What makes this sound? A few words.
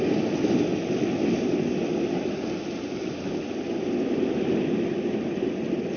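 sea waves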